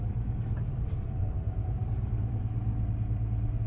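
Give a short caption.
Valtra tractor's diesel engine running steadily under load, heard from inside the cab, as the tractor drives back and forth compacting a silage pile.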